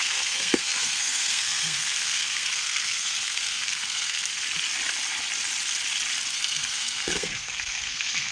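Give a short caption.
Whole masala-coated fish sizzling steadily as it fries in oil in a large aluminium pot, with a few sharp clicks as a slotted metal spoon turns it.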